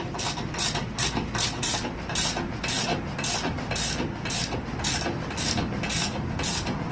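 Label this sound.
ratchet wrench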